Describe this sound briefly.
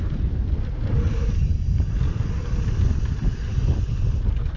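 Wind buffeting an action camera's microphone as a mountain bike rolls fast down a packed-dirt jump trail: a steady low rumble with hiss above, which thins out briefly a few times.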